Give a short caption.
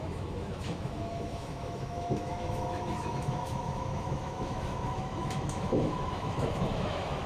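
Kawasaki–CRRC Sifang C151A metro train running between stations, heard from inside the carriage: a steady rumble of wheels on rail with a faint whine. Occasional clicks sound over it.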